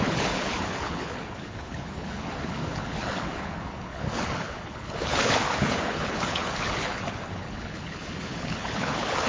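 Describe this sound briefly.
Small waves of a calm sea lapping onto a pebble beach, washing in and drawing back.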